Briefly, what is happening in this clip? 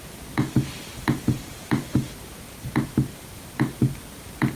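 An HP EliteBook 840 G5 laptop's touchpad being pressed down and released again and again, a string of sharp mechanical clicks, often in close pairs. The pad clicks easily near its bottom edge but gets harder to press toward the top.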